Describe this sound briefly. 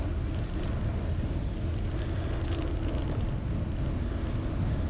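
Riding noise of a bicycle on the road, heard from the bike: a steady rumble of tyres and air rushing past the microphone, with a steady hum and a few faint clicks.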